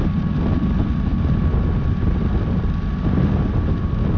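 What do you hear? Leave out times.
Wind rushing and buffeting over an action camera's microphone on a bicycle coasting fast downhill, a steady rumble that gusts up and down, with a thin steady whine above it.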